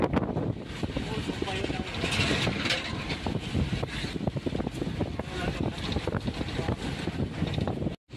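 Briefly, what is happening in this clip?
Road and engine noise heard inside a moving car's cabin, a steady low rumble with wind buffeting the microphone, under indistinct voices.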